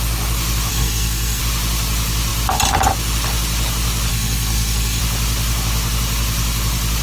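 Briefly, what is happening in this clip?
Filet mignon steaks and mushrooms sizzling steadily as they sear in a cast iron skillet. A few sharp knocks stand out above the sizzle.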